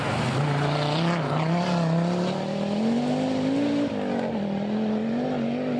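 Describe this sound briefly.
Historic rally cars, among them an Audi Quattro and a Ford Escort, driven hard on a special stage one after another.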